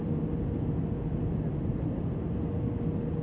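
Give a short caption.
Cabin noise inside an Airbus A320 on final approach: steady engine drone and rushing airflow, with a constant mid-pitched hum running through it.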